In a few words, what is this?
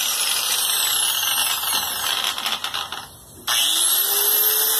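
angle grinder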